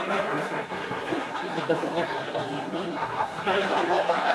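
Audience laughing at a stand-up comedian's punchline, a dense crowd laugh that swells louder a little over halfway through.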